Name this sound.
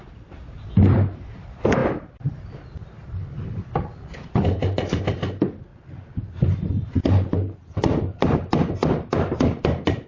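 mallet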